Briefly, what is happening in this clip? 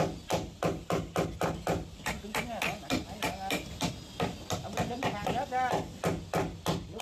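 Claw hammer driving nails into the timber cross-beams of a wooden fishing boat's cabin frame.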